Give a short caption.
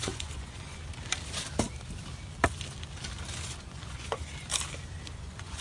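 Pieces of cut firewood knocking against each other as they are stacked into a log wood store.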